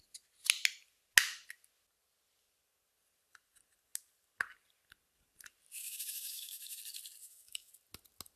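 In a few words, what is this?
eyeshadow scraping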